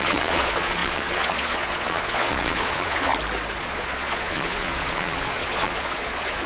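Shallow river water rushing steadily over rocks, with splashing from feet wading through it.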